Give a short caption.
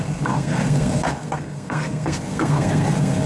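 Minced garlic sizzling in butter and oil in a stainless steel pan, stirred with a metal spatula that scrapes and clicks against the pan many times.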